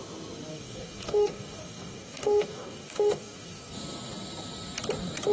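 Electrosurgical generator beeping as the endoscopic knife is activated: about five short tones, each a fraction of a second long, as the knife is fired in brief bursts to cut a submucosal vessel branch.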